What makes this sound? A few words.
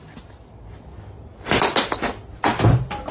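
golf club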